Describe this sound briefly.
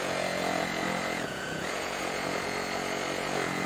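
Bull BL 523 cordless reciprocating saw running continuously, its blade cutting through a fresh rubber tree branch, with a steady motor whine.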